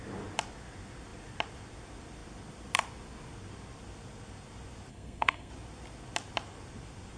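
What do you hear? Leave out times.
Buttons on an e-bike LCD-001 display being pressed to step through its settings: about twenty sharp clicks at irregular intervals, some in quick pairs, over a faint steady room hum.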